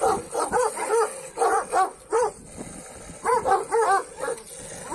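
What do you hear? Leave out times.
Kangal shepherd dogs giving high, yelping whine-barks in quick bursts of two to four, each call rising and falling in pitch, with short pauses between bursts.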